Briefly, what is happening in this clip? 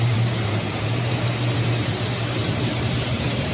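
N gauge model trains running on the layout track: a steady low motor hum with a hiss of wheel-on-rail noise that swells slightly as trains pass.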